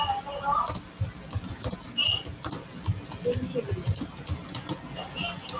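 Typing on a computer keyboard: a run of irregular key clicks as a short sentence is typed.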